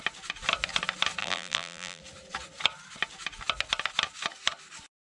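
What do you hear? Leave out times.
Bristle brush scrubbing degreaser over a diesel engine's cylinder head, fuel rail and injector pipes.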